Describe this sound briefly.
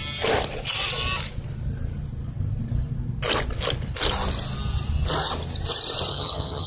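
Toy RC car modelled on Dom's Ice Charger driving past in short bursts, its electric motor whirring and its tyres scraping over sand and grass.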